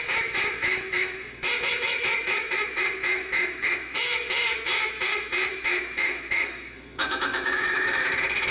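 Contest duck call blown by hand in a calling routine. A run of loud quacks comes at about five a second, then after a short break another run at about four a second that fades out. About seven seconds in, a fast steady chatter starts up.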